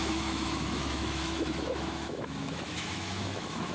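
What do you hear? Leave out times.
Heavy diesel trucks passing on a road, their engines running with a note that rises and falls.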